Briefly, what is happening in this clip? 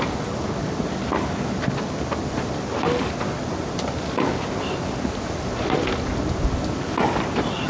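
Tennis ball struck back and forth by rackets in a long baseline rally on grass.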